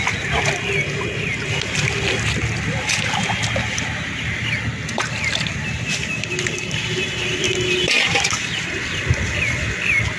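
Scattered light clicks and rustles of small fish and a nylon net being handled as fish are picked out of the mesh, with faint bird chirps; one louder sharp clatter about eight seconds in.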